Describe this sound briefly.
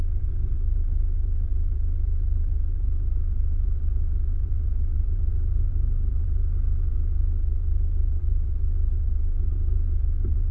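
Steady low rumble of a Toyota Hilux Vigo driving over sand dunes, picked up by a camera mounted outside on the vehicle.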